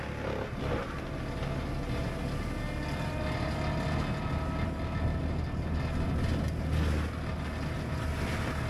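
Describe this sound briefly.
Cat 299D3 compact track loader's diesel engine running hard under load while the Fecon BlackHawk forestry mulcher drum spins, its pitch wavering as the load changes. Scattered cracks and crunching come from the teeth chewing through brush, wood and soil.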